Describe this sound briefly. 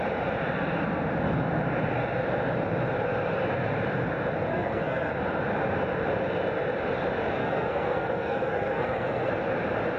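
Jet engines of taxiing airliners running, a loud, steady, continuous rush.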